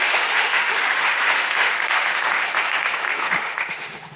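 Audience applauding, many hands clapping at once, the clapping dying away near the end.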